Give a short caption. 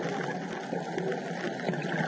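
Underwater noise picked up by a GoPro in its housing.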